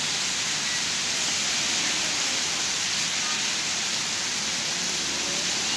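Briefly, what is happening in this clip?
Heavy downpour: a steady hiss of rain on a flooded street, with water pouring off a roof edge and splashing onto the pavement close by.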